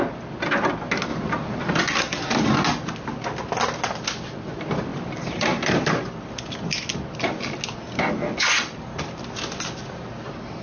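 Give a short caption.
Handling noise of unpacking a laser printer: a utility knife cutting the cardboard box open, packaging and paper rustling, and irregular knocks and clicks as the printer's plastic body and scanner lid are handled.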